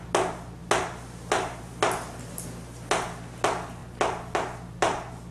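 Chalk tapping and scraping on a chalkboard as words are written, in short separate strokes at about two a second.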